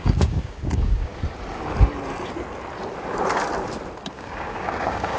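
Camera handling noise: dull bumps and a few clicks as the camera is jostled, the sharpest a little past one and a half seconds in. Then a rushing noise like wind on the microphone swells up about halfway through and again near the end.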